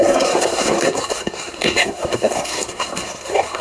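An empty cardboard card-storage box being handled and its lid folded shut: cardboard scraping and rubbing, with two sharp taps about one and two seconds in.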